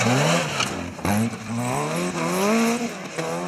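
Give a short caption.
Rally cars at full throttle on a gravel stage.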